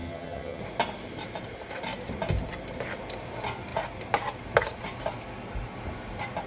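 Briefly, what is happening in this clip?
A spoon stirring and scooping cooked rice and meat in a pot, with irregular sharp clinks and knocks of the spoon against the pot.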